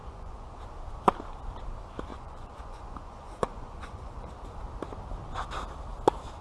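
Tennis ball struck by rackets during a rally: three sharp pops a little over two seconds apart, the last one the near player's forehand. Fainter ticks fall between the hits.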